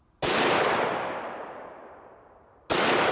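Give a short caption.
AK-47 rifle firing 7.62×39 full metal jacket rounds.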